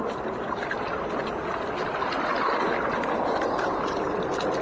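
Steady rushing outdoor background noise with a few faint clicks of handling, and a short louder sound a little past halfway.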